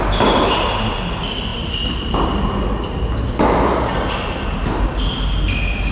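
Tennis ball struck by rackets on an indoor hard court, two sharp hits about three seconds apart, each echoing through the large hall. Between them come high squeaks from shoes on the court.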